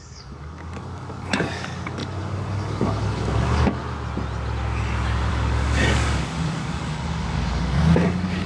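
Metal clinks and knocks as the halves of an outboard lower-unit gearcase and its gears are handled and pulled apart, a few sharp hits spread through. Under them runs a steady low drone.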